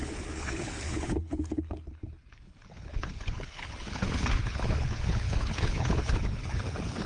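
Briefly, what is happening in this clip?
Mountain bike rolling over a rough dirt forest trail, with wind rushing over the action camera's microphone and the bike rattling over bumps.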